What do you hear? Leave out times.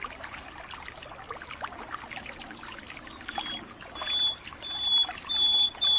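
Common nightingale (sikatan londo) singing.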